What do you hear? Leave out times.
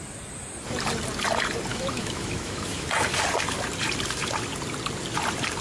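Water splashing and trickling, with many irregular sharper splashes.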